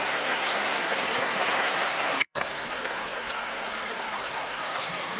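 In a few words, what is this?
running water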